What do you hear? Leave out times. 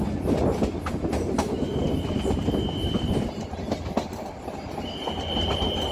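Metre-gauge passenger coaches running along the track, a steady rumble with wheels clattering over rail joints, heard from an open coach window.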